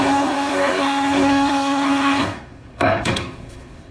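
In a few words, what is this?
stick blender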